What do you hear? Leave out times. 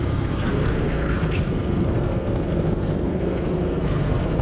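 Go-kart engine running hard from the driver's seat, its pitch climbing on the straights and falling away several times as the kart lifts off for corners, over a constant low rumble.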